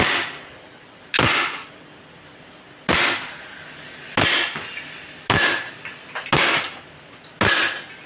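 WE M1911 gas blowback airsoft pistol firing seven shots, one every second or so, each a sharp crack of the gas discharge and slide cycling. That is one full seven-round magazine.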